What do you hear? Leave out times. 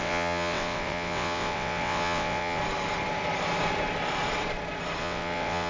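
Construction machinery running steadily with a high-pitched whine.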